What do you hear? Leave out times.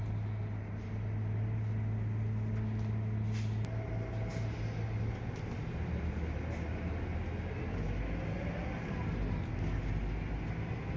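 Scania KUB city bus heard from inside the passenger cabin while driving.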